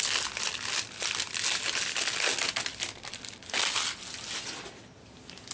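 Irregular crinkling and rustling of handled packaging, with a brief quieter gap near the end.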